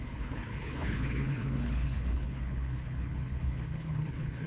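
Volkswagen Passat B8's engine idling, a steady low hum heard from inside the cabin, with a light rush that swells about a second in.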